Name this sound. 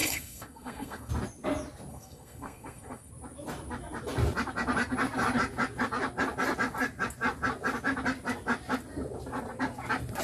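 duck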